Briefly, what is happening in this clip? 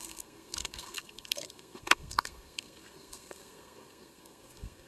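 Water dripping and sloshing, with small irregular splashes and squelches, as a wet gill net and the fish caught in it are handled at the surface of shallow lake water.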